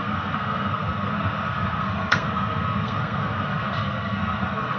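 A steady kitchen hum and hiss, with a wooden spatula stirring cooked glutinous rice in a stainless steel pot and one sharp clack of the spatula against the pot about two seconds in.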